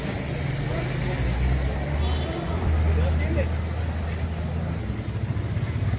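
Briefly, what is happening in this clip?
Street hubbub: a crowd of people talking among themselves amid traffic, with vehicle engines running and a brief horn toot.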